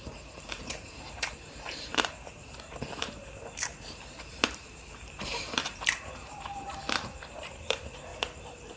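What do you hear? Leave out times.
Close-miked eating sounds: a person chewing and biting mouthfuls of rice and devilled chicken, with irregular mouth clicks and smacks.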